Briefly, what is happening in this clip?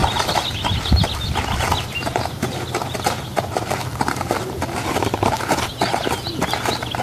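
Horse's hooves clip-clopping at a walk, a steady run of uneven knocks.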